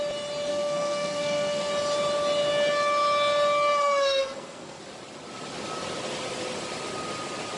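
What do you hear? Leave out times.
Dam warning siren holding one steady tone.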